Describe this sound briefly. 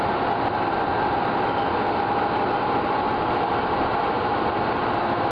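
A 1997 Orion V transit bus's turbocharged Detroit Diesel Series 50 inline-four diesel and Allison B400R automatic transmission running steadily under way, with a steady whine in the sound. The uploader says the turbocharger is slightly overblown.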